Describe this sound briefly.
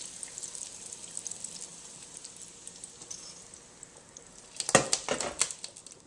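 Pork chops frying in hot oil in a skillet: a steady high sizzle that slowly fades.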